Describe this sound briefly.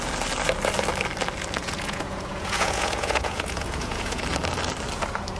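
Car tyre rolling over paper plates of pretzel sticks, crushing them with faint crunching and crackling in two bouts, one plate after the other.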